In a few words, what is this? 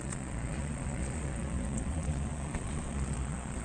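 outdoor ambience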